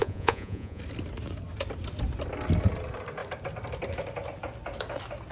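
Irregular sharp clicks and taps, closely spaced at first and then sparser, with a dull thump about two and a half seconds in.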